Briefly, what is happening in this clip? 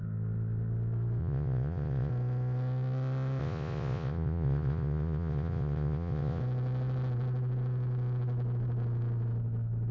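Yamaha YZF-R15's single-cylinder four-stroke engine at high revs, heard on board at speed.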